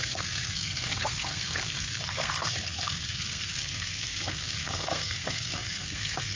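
Water in a bucket splashing and trickling as a plastic measuring cap is dipped and rinsed in it and the water swirled to mix in a liquid plant tonic, with small irregular splashes and drips.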